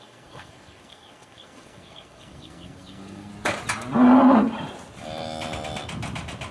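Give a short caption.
Charolais cattle mooing.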